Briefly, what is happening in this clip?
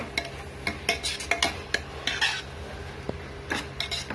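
Vegetables and paneer frying in a pressure cooker pot, with a steady sizzle.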